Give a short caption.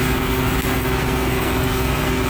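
A bird gives four short calls, each a quick falling chirp.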